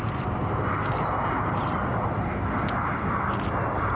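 Bombardier CRJ regional jet's GE CF34 turbofan engines running as the jet moves along the runway: a steady jet rush with a low hum under it.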